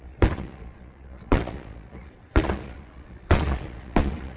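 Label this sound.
fireworks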